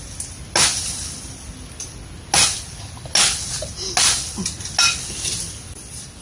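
Five sharp chopping strikes of a blade cutting into branches in brush, unevenly spaced.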